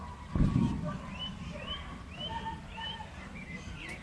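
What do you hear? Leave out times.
A bird chirping.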